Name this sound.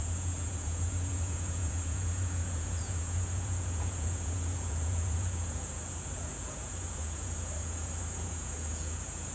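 insects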